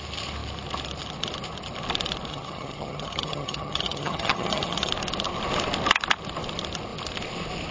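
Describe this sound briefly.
Gary Fisher / Trek Rumblefish 29-inch full-suspension mountain bike rolling fast along a dirt trail, heard from a camera on the front fork: steady tyre-on-dirt and rattling noise.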